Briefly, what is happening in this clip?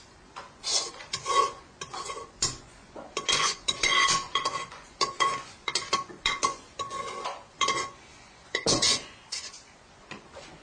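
A metal spoon clinking and scraping against metal cookware.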